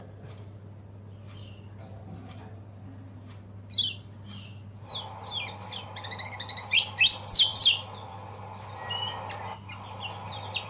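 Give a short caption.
Kecial kuning (yellow white-eye) chirping: rapid strings of high, sharp notes in three loud spells, with scattered fainter notes between them. A steady low hum runs underneath.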